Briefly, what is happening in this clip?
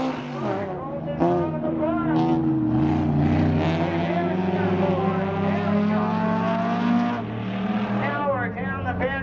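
Street cars accelerating hard on a drag strip: engines at full throttle, pitch climbing through each gear and dropping at the shifts, over several long pulls one after another.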